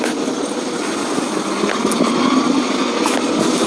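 A few light clicks and taps of a metal sliding-gate roller carriage being handled, over a faint, steady background hiss.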